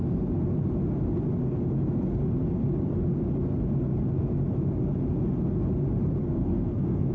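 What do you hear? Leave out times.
Cabin noise of a Boeing 737-800 in cruise, heard inside the cabin: a steady low roar of airflow and its CFM56 jet engines, with a low hum running through it.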